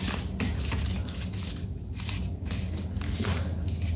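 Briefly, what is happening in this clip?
Sheet of paper rustling and crinkling as hands fold and crease it flat on a wooden floor, in short scattered rustles with a few soft taps, over a steady low hum.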